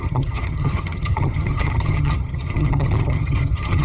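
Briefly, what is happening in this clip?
Wind buffeting the microphone aboard a Laser 2000 sailing dinghy heeled in fresh, gusty wind, over the rush of water and spray along the hull.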